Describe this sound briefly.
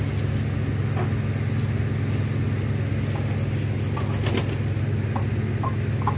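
A steady low motor hum runs throughout, with short, scattered clucks from Aseel chickens on top.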